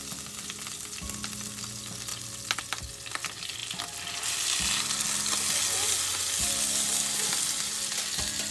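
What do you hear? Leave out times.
Chicken breasts sizzling steadily in hot oil in a frying pan, with a few sharp clicks of metal tongs against the pan as the pieces are lifted out.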